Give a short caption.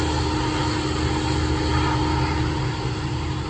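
A Union Pacific coal train with its rear SD70AH locomotive pulling away: a steady low rumble of diesel engine and rolling wheels.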